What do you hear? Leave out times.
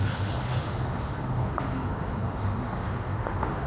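Forest ambience: a steady high drone of insects such as crickets, with a low rumble underneath.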